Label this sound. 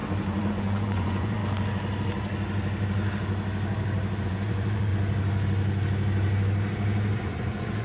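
diesel locomotive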